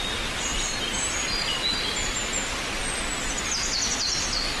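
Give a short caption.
Several small birds chirping and calling over a steady background hiss, with short whistled notes and quick trills throughout.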